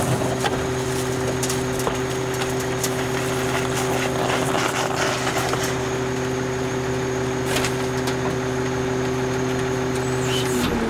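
A 1995 Ford L8000 rear-loader garbage truck's diesel engine and hydraulic packer run as a steady hum with several held tones while the packer panel cycles down. The engine stays at idle because the throttle speed-up is malfunctioning, so the packer runs slowly. A few sharp knocks of trash and metal come through the hum, and its pitch shifts just before the end as the packer cycle changes.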